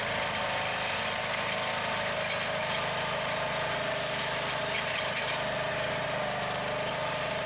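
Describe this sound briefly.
Walk-behind chain trencher's small gas engine running steadily while its digging chain cuts a trench in dry soil.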